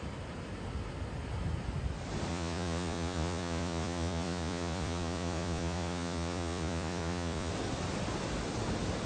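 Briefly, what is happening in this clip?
Kirkjufellsfoss waterfall.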